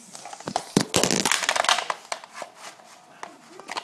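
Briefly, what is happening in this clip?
Handling noise from fingers rubbing and tapping on the recording phone close to its microphone.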